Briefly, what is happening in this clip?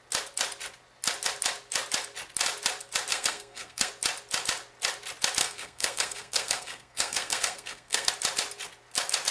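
Ward Cartridge AC electric typewriter being typed on: fast runs of sharp key strikes in bursts.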